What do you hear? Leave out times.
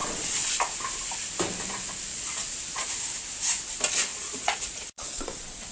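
Unfired clay plates and bowls clinking, knocking and scraping against one another as they are handled and stacked into a kiln, a run of light clicks.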